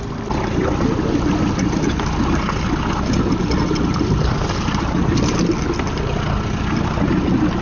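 Suzuki outboard motor running steadily as the boat trolls slowly, with wind on the microphone and water washing past the hull.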